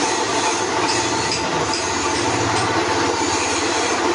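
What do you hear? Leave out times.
Large pillar drill press running steadily, a mechanical whir with a held whine, as its bit drills holes through small flat pieces held by hand on the table. A few light clicks come as the pieces are shifted.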